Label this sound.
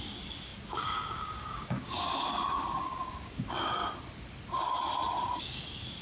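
breathing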